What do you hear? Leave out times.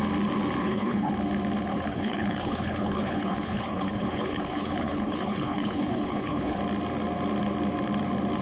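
RHINO nut grinder's electric motor running steadily under load as it grinds peanuts and dispenses peanut butter.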